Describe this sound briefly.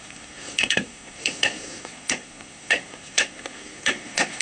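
A wall light switch being flicked on and off.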